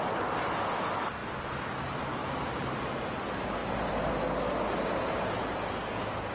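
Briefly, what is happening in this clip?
Scania truck driving on the road: steady engine and road noise, with the engine note changing abruptly a few times.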